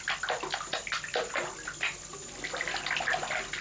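Bath water splashing as hands, a baby's and an adult's, move and slap in a shallow bathtub: a quick, uneven run of small splashes and drips.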